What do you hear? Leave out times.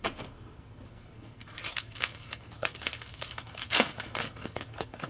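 Kraft paper envelope and plastic photo-card sleeves being handled, rustling and crinkling.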